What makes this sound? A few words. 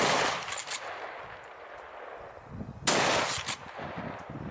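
rifle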